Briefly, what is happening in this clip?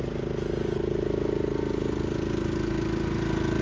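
Craftsman T1200 riding lawn mower's engine running as the mower is driven, its pitch rising and falling a little.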